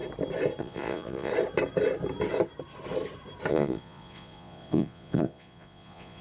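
A hand-cranked metal meat grinder's threaded front ring is being twisted off by hand, grating and rasping on its threads in quick uneven strokes. About five seconds in come two sharp clunks as the metal parts are knocked.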